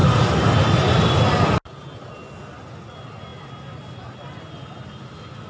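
Busy street crowd and motorcycle traffic: idling and moving motorbike engines mixed with many voices. It is loud for about two seconds, cuts off suddenly, and then continues much fainter.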